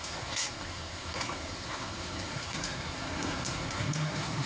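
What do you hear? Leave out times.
Scattered clicks and knocks of an inflatable boat's paddle parts, plastic blades and shaft sections, being handled and fitted together.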